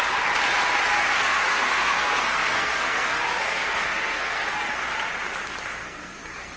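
Arena audience applauding the introduced skaters, the clapping dying away over the last couple of seconds.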